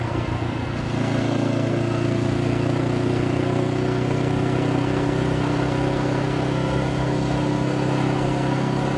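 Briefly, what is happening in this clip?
Honda CB500F's 471 cc parallel-twin engine through its stock exhaust, running at a steady cruise as heard from the bike.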